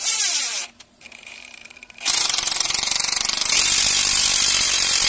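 DeWalt XR cordless impact driver driving a long Phillips wood screw into dry old hardwood with no pilot hole. It spins up briefly, pauses, then from about two seconds in hammers loudly and steadily as the impact mechanism works against the hard wood.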